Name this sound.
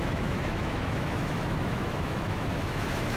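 ocean waves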